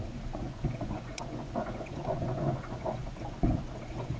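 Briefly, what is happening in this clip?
Underwater ambient noise picked up by a submerged camera: a steady muffled low rumble of moving water, with many faint clicks and ticks scattered through it.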